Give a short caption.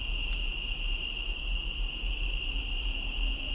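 Night chorus of crickets: a steady, high-pitched trilling with several pitches layered.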